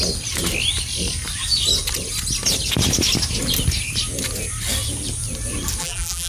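Kitchen knife cutting through raw liver on a banana leaf, with small wet cutting clicks and one sharper knock about three seconds in. Birds chirp in the background.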